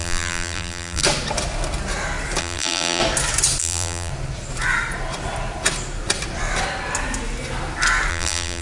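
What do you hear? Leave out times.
Scattered clicks and knocks of hands working wires and terminals at an electrical distribution board.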